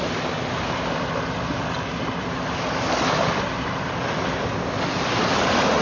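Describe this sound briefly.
Ocean surf washing up on a beach.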